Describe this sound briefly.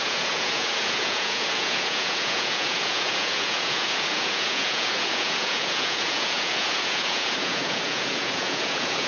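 Small waterfall pouring over rock ledges into a shallow rocky pool: a steady rush of falling water, running strong after heavy rain.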